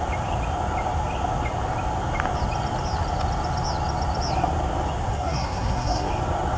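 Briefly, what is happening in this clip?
Steady low outdoor rumble, like distant traffic.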